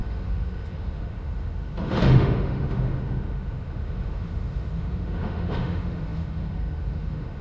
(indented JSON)
{
  "title": "Niehler Hafen, container harbour, Köln - early evening harbour ambience",
  "date": "2013-07-18 18:45:00",
  "description": "a few steps ahead\n(Sony PCM D50, DPA4060 AB60cm)",
  "latitude": "50.98",
  "longitude": "6.98",
  "altitude": "44",
  "timezone": "Europe/Berlin"
}